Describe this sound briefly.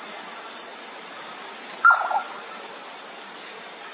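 Jerdon's nightjar calling.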